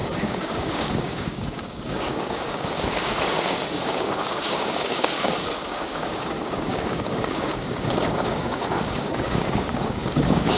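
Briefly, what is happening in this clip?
Wind rushing over an Insta360 X3 action camera's microphone while sliding downhill, mixed with the hiss and scrape of sliding over hard, chopped-up snow. The noise swells and eases in several surges.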